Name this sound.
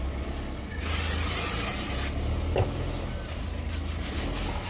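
aerosol spray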